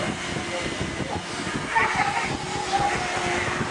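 Shop vac running steadily, its motor hum and airflow hiss drawing the air out of a trash bag that a person is sitting in to vacuum-seal it. Voices and laughter come in over it about halfway through.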